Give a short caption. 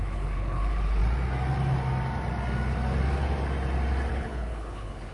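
Diesel farm tractor engine running steadily at work. Its level swells and eases.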